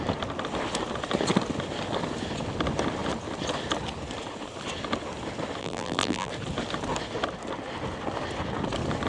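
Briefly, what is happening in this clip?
Wind buffeting the camera microphone over the crunch of mountain-bike tyres rolling down loose, dry dirt, with scattered clicks and rattles from stones and the bike.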